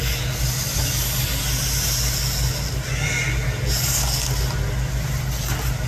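A steady low hum, like a machine running, with a few short hissing noises over it.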